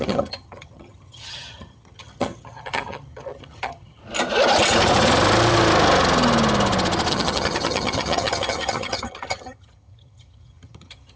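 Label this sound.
lawn mower engine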